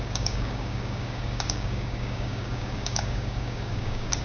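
Computer mouse clicking: four quick double ticks about a second and a half apart as points of lines are placed in a drawing program, over a faint steady low hum.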